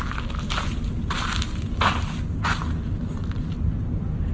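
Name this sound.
footsteps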